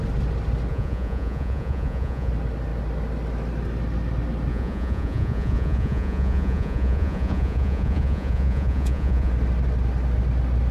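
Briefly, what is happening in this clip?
Steady engine drone and road noise inside a moving van's cabin, with a deep rumble underneath.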